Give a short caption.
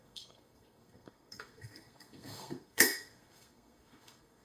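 A toddler eating orange segments: scattered short wet smacks and sucking sounds.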